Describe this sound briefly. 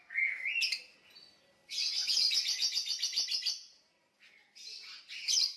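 Caged lovebird singing: quick strings of short, high chirps.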